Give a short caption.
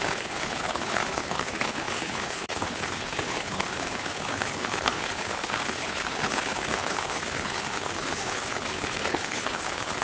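Steady rain falling on the surface of a pool of water.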